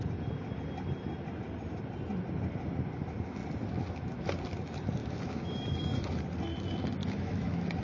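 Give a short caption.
Steady road-traffic noise from the street outside the shop.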